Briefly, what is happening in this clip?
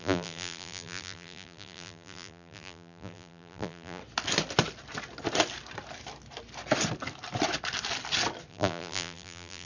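Foil Topps Chrome trading-card pack wrappers being torn open and crinkled by hand, in irregular bursts.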